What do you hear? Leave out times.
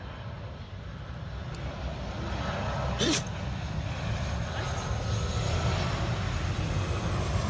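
Rumble of an aircraft passing overhead, growing steadily louder.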